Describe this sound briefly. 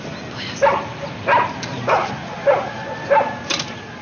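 A dog barking repeatedly.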